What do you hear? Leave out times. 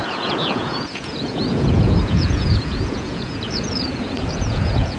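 Small birds singing, a fast, continuous stream of short high chirps and trills.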